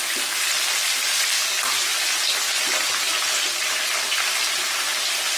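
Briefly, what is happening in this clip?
Chicken leg pieces deep-frying in hot ghee, a steady sizzle. A few light knocks come through it as the pieces are turned with a wooden spatula and a wire skimmer.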